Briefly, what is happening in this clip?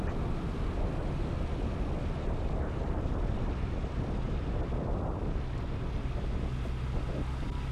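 Zenith 701's Rotax 914 Turbo four-cylinder engine and propeller running, heard from the wing strut under heavy wind buffeting on the microphone.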